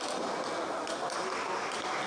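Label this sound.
table tennis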